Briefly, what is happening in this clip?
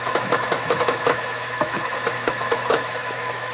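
Electric burr coffee grinder running, a steady motor hum with a dense crackle of espresso beans being ground into a portafilter.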